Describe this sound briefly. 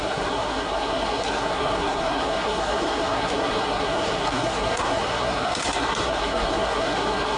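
Slide projector running with a steady fan and motor hum.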